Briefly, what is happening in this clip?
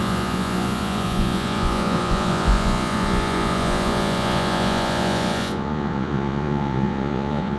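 Jet 18-36 drum sander running, its conveyor feeding a cherry board under the spinning sanding drum: a loud, steady machine noise with a harsh sanding hiss.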